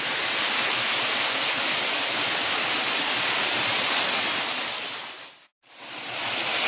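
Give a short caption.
Small waterfall rushing steadily as its water cascades over rocks.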